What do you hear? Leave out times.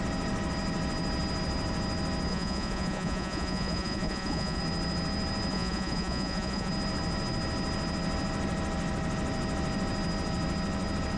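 Helicopter in steady flight, running loud and even: a high steady turbine whine over the low drone of the rotor, with no change in pitch or level.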